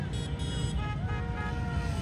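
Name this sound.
car horn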